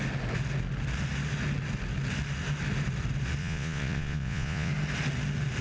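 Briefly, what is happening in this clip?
Engine and propeller of a Wolf Pitts Pro aerobatic biplane running hard in flight, heard from a camera on the outside of the aircraft with air rushing past.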